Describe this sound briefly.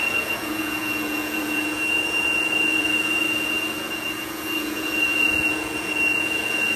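Dyson DC01 upright vacuum cleaner running on plush carpet: a steady motor drone with a clear high whine and a lower hum. The lower hum wavers in pitch and the level swells and dips slightly as the vacuum is pushed back and forth over the pile.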